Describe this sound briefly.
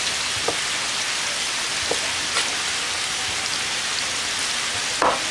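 A kitchen knife cutting through pork intestine and striking a thick wooden chopping block.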